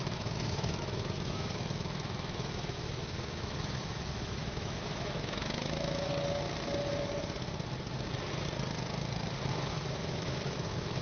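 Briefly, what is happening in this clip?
Several small gasoline engines on wooden-barrel go-karts running steadily as the karts drive past in a group.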